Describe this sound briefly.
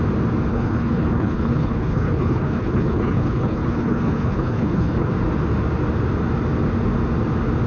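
Steady cabin noise of an Airbus A320 in flight, heard from a window seat over the wing: an even rush of engine and airflow noise with a faint steady hum underneath.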